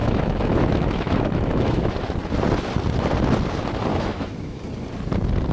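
Wind buffeting the microphone with a Honda Transalp's V-twin engine running underneath. The rushing is strongest at the start and eases about four and a half seconds in.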